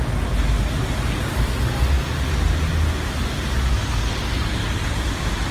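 City buses passing on a wet street, a steady low engine rumble under an even hiss of traffic and tyres on the wet road.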